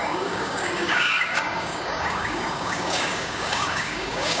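Five-axis CNC router milling a foam block, giving a steady cutting noise from the spindle and bit. Over it, the axis drive motors whine up and down in pitch again and again as the head moves back and forth.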